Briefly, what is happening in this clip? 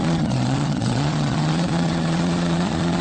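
Supercharged engine of a mini rod pulling tractor idling loudly.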